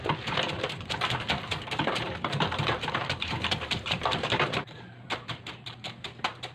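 Block ice being broken up in the tub around an ice-cream freezer can: a dense clatter of ice cracking and crunching, then, about five seconds in, a fast, even run of sharp metal ice-pick strikes chipping the ice.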